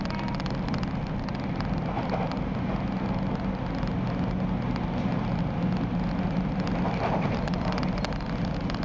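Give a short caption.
Steady running noise of a local train at speed, heard from inside the carriage: a loud, even rumble of wheels on rails with a low hum underneath.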